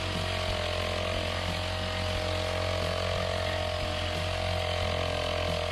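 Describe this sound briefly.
Grass cutter (brush cutter) engine running steadily under load.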